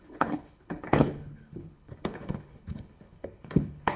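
Hard plastic carrying case being closed: the lid comes down with a thunk about a second in, followed by several sharper knocks and clicks as the case is pressed shut and handled.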